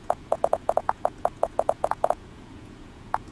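Typing on a computer keyboard: a quick run of about fifteen keystrokes over two seconds, a pause of about a second, then three more keys near the end.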